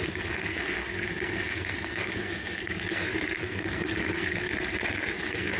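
Mountain bike rolling over a gravel dirt road: knobby tyres crunching on loose stones in a stream of small ticks and rattles over a steady low rumble.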